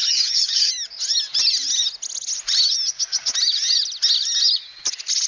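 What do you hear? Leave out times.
Sunbird lure calls, kolibri ninja and crimson sunbird: a dense, continuous stream of high, thin, overlapping chirps and twitters with only brief pauses.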